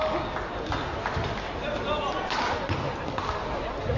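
A badminton rally: several sharp racket strikes on the shuttlecock, the strongest about two and a half seconds in, with shoes squeaking on the court mat between them.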